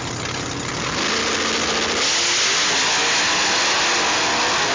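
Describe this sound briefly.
First-generation Camaro drag car's engine running at the starting line, a steady rumble.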